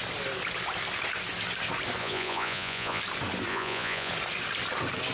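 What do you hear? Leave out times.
Live fish thrashing in shallow water, with splashing, dripping and many small wet slaps and clicks at irregular moments.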